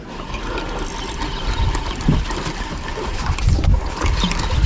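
Small open boat on the sea, water lapping and slapping against the hull, with a few irregular low thumps.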